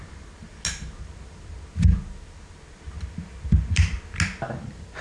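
A metal pocket lighter being flicked over and over to light it: a sharp click about a second in and two more close together near the end, with two dull low thuds between them.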